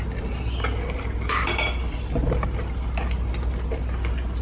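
A metal spoon clinking a few times against a bowl of oat porridge while eating, the clearest clink about one and a half seconds in.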